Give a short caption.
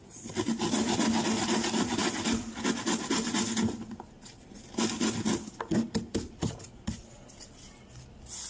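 Carrot being grated on a stainless steel box grater.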